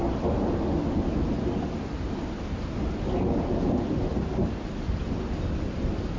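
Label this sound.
thunderstorm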